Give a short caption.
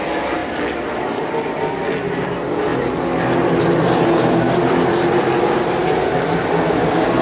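A pack of super late model race cars running at speed, their V8 engines droning together and rising and falling in loudness as the cars pass.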